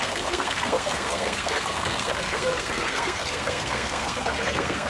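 Water pouring from the spout of a stone shrine purification fountain and splashing into its basin, a steady splashing.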